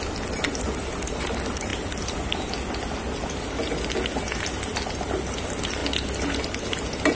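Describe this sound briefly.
Masoor dal fritters sizzling in hot oil in a frying pan, with a metal spatula scraping and tapping against the pan now and then as they are turned. The fritters are cooked through, being flipped before they come out.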